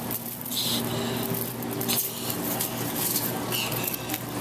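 Colored granules of stream-table gravel rattling and clicking as hands scoop and sweep them across the plastic tray, over a steady low hum.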